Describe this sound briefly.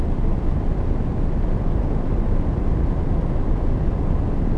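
Steady low rumbling wind noise on the microphone of a camera lying in grass.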